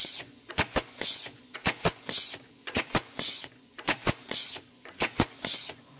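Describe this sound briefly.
Pneumatic automatic tagging machine with a fine tagging gun cycling.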